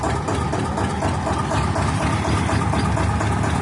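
Eicher 241 tractor's single-cylinder diesel engine running with the front loader raised, a steady beat of sharp firing knocks several times a second.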